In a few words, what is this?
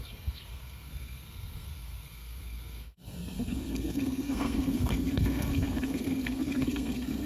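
boiling curry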